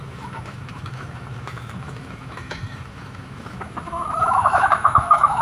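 A native chicken clucking: a rapid string of short clucks, about five a second, starting about three and a half seconds in after a near-quiet stretch.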